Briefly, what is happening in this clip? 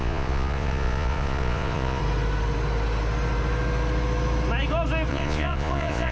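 Tractor engine running steadily under load, heard from inside the cab as the tractor drives across the field.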